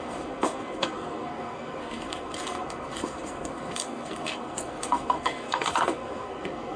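Light clicks and clatter of a metal capacitor can and its parts being handled and fitted together, in short scattered taps with a busier cluster of clicks near the end.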